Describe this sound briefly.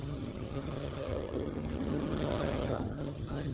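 Strong wind buffeting an action camera's microphone. Over it come stretches of hissing scrape from a snowboard edge carving across firm, wind-packed snow.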